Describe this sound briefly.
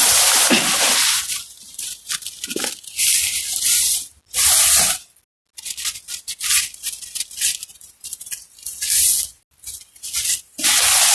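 Long, stiff Siberian iris leaves rustling and crackling as they are twisted and plaited by hand, in many irregular bursts of different lengths with short silent gaps between them.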